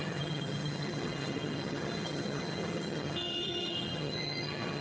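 Busy street traffic with cars and scooters passing, and short car horn toots near the start and again about three seconds in.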